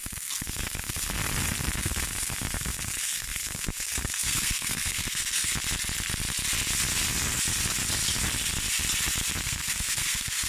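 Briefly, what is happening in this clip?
Hot oil sizzling softly in a steel wok.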